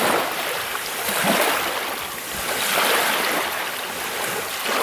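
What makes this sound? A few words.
waves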